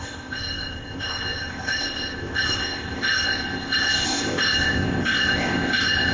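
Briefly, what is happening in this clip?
Norfolk Southern freight train passing close.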